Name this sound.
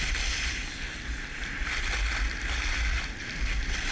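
skis on snow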